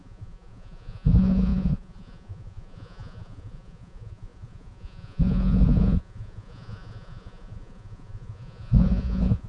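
A sleeping dog snoring: three snores about three and a half seconds apart, each under a second long, with a fainter breath between them.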